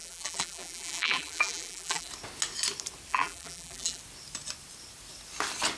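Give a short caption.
Blacksmith's hand hammer striking hot steel on an anvil: a few single blows.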